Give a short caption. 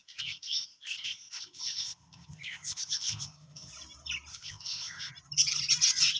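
Zebra finches and their nestlings chirping in a nest box: a dense, rapid chatter of high-pitched calls.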